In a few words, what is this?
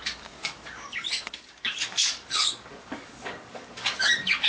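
parakeet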